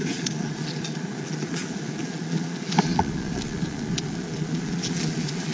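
Small folding wood-burning twig stove with a freshly lit fire of bark and sticks, crackling steadily with scattered sharp snaps.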